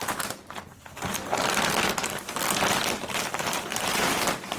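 Clear plastic bag crinkling and rustling as it is slit with a knife and pulled open off a tower server, with a short lull about half a second in.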